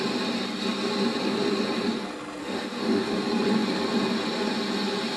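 Metal lathe running while a boring bar roughs out a bore in a spinning workpiece: a steady cutting noise with a hiss over a motor and gear hum. It eases off briefly about two and a half seconds in, then carries on.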